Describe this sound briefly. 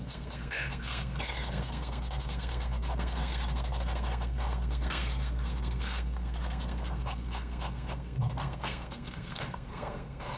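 Yellow Crayola Super Tips felt-tip marker drawn over coloring-book paper in many quick short strokes as a sail is filled in; faint.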